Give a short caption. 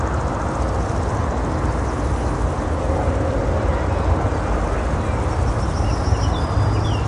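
Meadow nature ambience: a steady low rushing noise with small clusters of high, quick bird chirps and twitters scattered through it.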